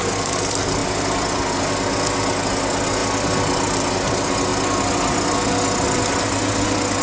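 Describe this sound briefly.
Tractor engine running steadily under load while pulling a mounted mouldboard plough through the soil, a constant low hum with little change in pitch.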